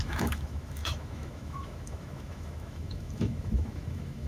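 Dalstrong chef's knife cutting along the backbone of a raw whole chicken on a plastic cutting board: a few short, sharp clicks as the blade goes through the bones beside the spine, the clearest about a second in and about three and a half seconds in.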